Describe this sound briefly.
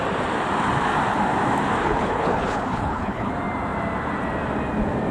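Steady road traffic passing close by, tyres and engines, with a fire truck's siren now faint and distant.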